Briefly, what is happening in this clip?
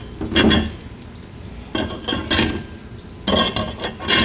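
Steel clutch plates and friction discs of a Toyota A340 automatic transmission clinking against each other and the steel clutch drum as they are stacked in by hand: irregular light metallic clicks and clinks, some with a brief ring.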